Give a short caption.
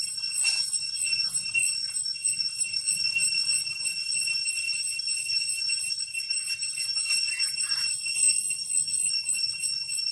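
Steady, high-pitched drone of an insect chorus, several constant tones with a fast pulsing at the top, with a few brief faint clicks or rustles.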